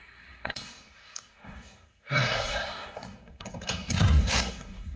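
A few clicks and a rustle, then a door shutting with a heavy thump a little after three and a half seconds in.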